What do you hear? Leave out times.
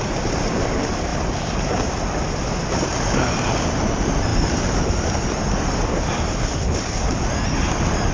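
Wind noise on the microphone of a skier's camera during a descent, over the steady hiss and scrape of skis sliding and turning on groomed packed snow. The noise swells a few times as the skis bite into turns.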